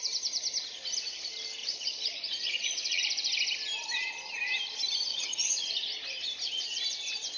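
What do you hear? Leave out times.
Dawn-chorus-like mix of many songbirds singing at once, with overlapping chirps and fast trills and no break.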